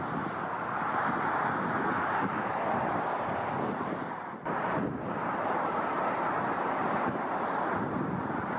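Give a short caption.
Airliner passing low overhead.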